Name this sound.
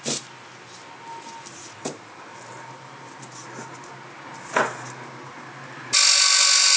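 belt grinder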